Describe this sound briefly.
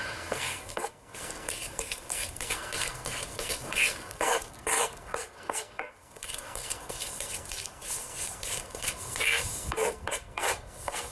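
Chef's knife chopping garlic with coarse sea salt on a wooden cutting board, working it into a garlic paste: a run of irregular knocks of the blade on the wood.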